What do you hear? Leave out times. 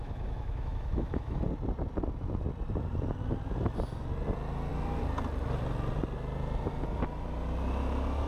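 Riding on a Yamaha FZ-07: its parallel-twin engine note under heavy wind buffeting on the microphone.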